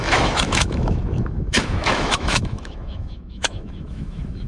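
Shotgun fired from a kayak at ducks: two shots about a second and three quarters apart, each trailing off in a short noisy echo, then one sharp, lighter click a couple of seconds later, over steady low wind noise.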